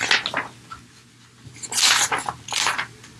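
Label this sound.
book pages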